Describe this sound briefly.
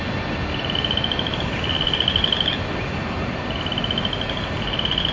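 Frogs trilling.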